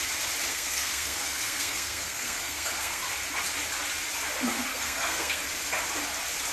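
Steady rushing hiss of running water, which cuts off abruptly near the end.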